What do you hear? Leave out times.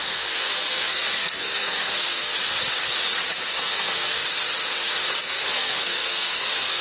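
Automatic bottle filling, plugging and capping machine running: a steady mechanical hiss and hum.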